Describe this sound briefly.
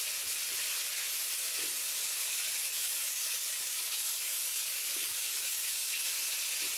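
Pork frying in a hot cast iron wok, a steady sizzle.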